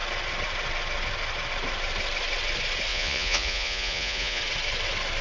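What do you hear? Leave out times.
A steady low rumble with a faint, even hum above it, as from a machine running without pause.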